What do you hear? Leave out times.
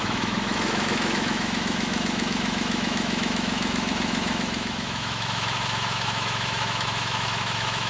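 Mitsubishi MT205 compact tractor's three-cylinder diesel engine running steadily.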